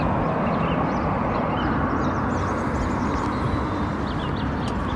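Small birds chirping repeatedly over a steady background rush.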